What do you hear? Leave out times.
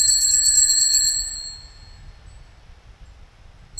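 Altar bells shaken in two rapid rings.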